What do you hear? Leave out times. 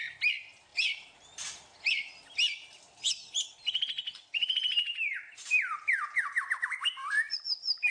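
White-rumped shama singing: a fast, varied stream of rising and falling whistled phrases mixed with short chattering and scratchy notes, with only brief gaps.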